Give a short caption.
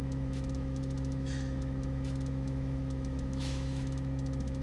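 McLaren 765LT's twin-turbo 4.0-litre V8 running steadily at 2000 rpm, held there for the car's oil-level measurement countdown.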